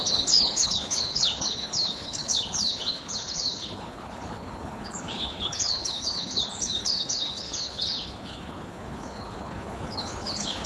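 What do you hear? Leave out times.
Ducklings peeping.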